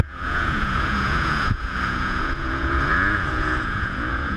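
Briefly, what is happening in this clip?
Honda motocross bike engine revving hard and dropping back over and over as it is shifted and throttled, heard from a helmet-mounted camera with wind rush on the microphone.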